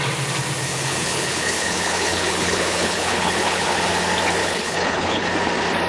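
Sliced onions and green chillies sizzling as they are tipped into a large pot of hot oil, over a steady mechanical hum and roar.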